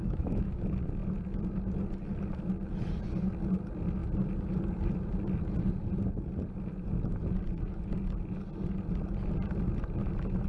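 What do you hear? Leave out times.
Steady low rumble of wind buffeting and road vibration on a bicycle-mounted camera's microphone as the bike climbs a steep lane slowly.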